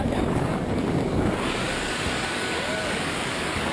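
Wind rushing over the camera microphone while descending under a parachute canopy, loud and steady, turning to a brighter hiss about one and a half seconds in.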